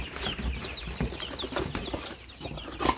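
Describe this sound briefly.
Chickens clucking and chirping over and over inside a covered cardboard box as it is carried.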